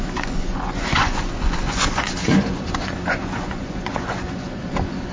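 Scattered light clicks and rubs of fingers pressing a small plastic control-horn clip into the foam wing of a model plane, over a faint steady low hum.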